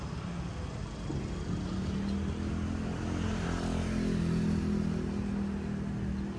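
A motor vehicle's engine passing close on the street, growing louder to a peak about four to five seconds in, over steady traffic noise.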